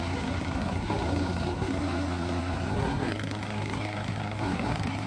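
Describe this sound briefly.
Single 15-inch Avatar STU subwoofer on an Orion 3k amplifier playing a rap track at high volume, heard from outside the car at the trunk: sustained deep bass notes over a steady beat.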